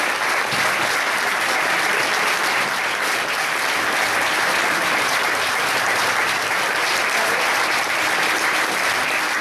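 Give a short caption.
Audience applauding in a long, steady round of dense clapping.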